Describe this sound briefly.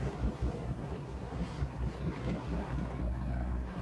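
Wind buffeting the microphone on a boat on open water, with a low steady hum underneath.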